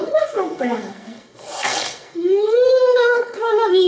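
A child speaking in a high voice, with a short breathy rush of sound about two seconds in.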